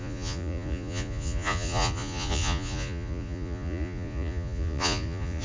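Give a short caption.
Handwritten message cards being handled and flipped.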